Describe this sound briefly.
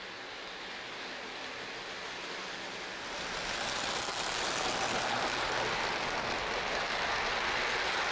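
O gauge model train running on FasTrack, its wheels rumbling and clattering over the plastic-roadbed track.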